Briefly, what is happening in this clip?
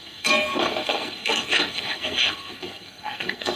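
A metal utensil scrapes and knocks against a metal kadai while besan fritters are turned over in hot oil, with a few sharp clanks that ring briefly. The oil sizzles steadily underneath.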